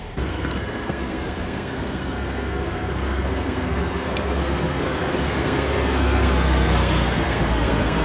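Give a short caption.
A CrossCountry Class 170 Turbostar diesel unit running into the platform, its engines and wheels rumbling.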